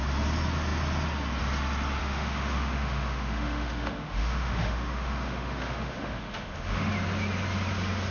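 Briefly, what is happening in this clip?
Case crawler bulldozer's diesel engine running under load, its pitch dropping and rising several times as the machine pushes through brush.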